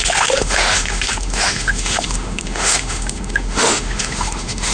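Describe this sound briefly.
Water trickling and splashing as a wet cloth towel is dipped in pond water and lifted out, water running off it back into the pond.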